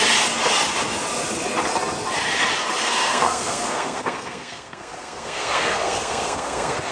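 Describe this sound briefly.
Steam locomotive working.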